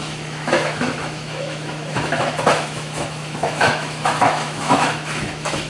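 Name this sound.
knocking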